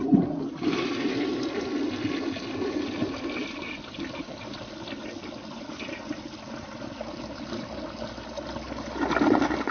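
Briggs Ambassador toilet flushing: water starts rushing a moment in and swirls steadily through the bowl, with a louder surge just before the end. The flush carries away a rag dropped into the bowl as a clog test, leaving the bowl clear.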